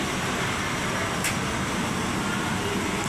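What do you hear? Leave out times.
Steady noise of kitchen machinery running.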